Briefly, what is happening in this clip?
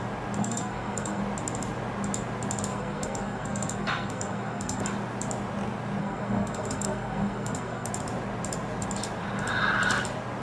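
Typing on a computer keyboard: runs of quick, irregular keystrokes as numbers are keyed in, over a steady low hum.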